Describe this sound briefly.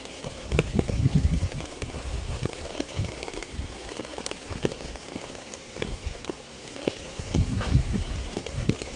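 Steady rain falling, a constant hiss dotted with the sharp ticks of individual drops striking a surface.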